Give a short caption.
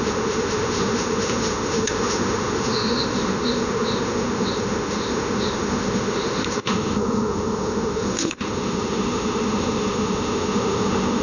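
Steady buzzing of insects.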